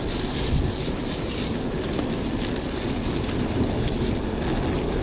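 Steady rush of wind buffeting the microphone, mixed with the rolling and light rattling of a Huffy Good Vibrations klunker bicycle on a dirt trail.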